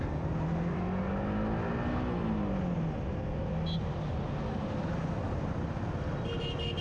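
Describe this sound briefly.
Motorcycle ride in heavy traffic: a Yamaha R15M's single-cylinder engine running with steady road and wind noise.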